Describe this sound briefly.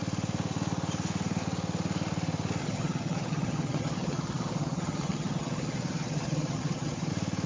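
Riding lawn mower's engine running steadily as the mower drives along a dirt and grass trail.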